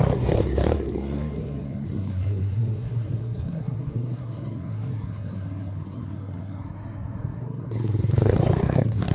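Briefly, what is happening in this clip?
Apollo 125cc dirt bike's single-cylinder four-stroke engine running as it is ridden, revving up and easing off again several times.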